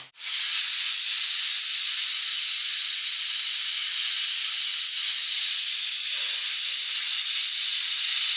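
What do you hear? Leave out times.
A few light clicks as the weight is set on a pressure cooker's vent.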